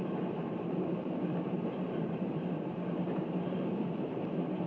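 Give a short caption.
Chicago, Aurora and Elgin electric interurban car running along the track at speed: a steady rumble of steel wheels on rail with some clicking.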